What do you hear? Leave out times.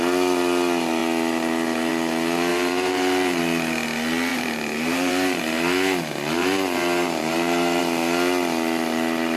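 Gas two-stroke engine of a radio-controlled aerobatic plane running steadily in a prop-hang hover.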